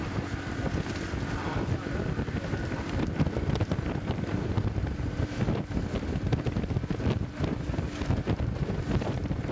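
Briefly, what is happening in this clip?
Wind buffeting the microphone on a moving river boat, over the steady hum of the boat's motor.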